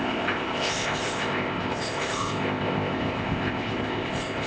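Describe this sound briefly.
Long freight train of container flats and sliding-wall box wagons running past behind an EWS Class 66 diesel locomotive: a steady loud rumble and rattle of wagon wheels on the rails, with scattered clicks over the rail joints.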